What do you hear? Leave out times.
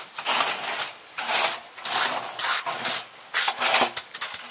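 Hand work making a steady run of short scraping strokes, one after another.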